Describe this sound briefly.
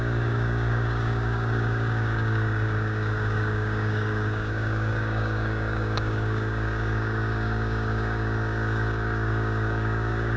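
Outboard motor driving an inflatable boat upriver, running at a steady pitch that shifts slightly a few times.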